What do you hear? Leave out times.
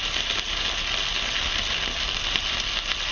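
Stick (MMA) welding arc from a small inverter welder running a 4 mm electrode at 200 A, crackling and sizzling steadily.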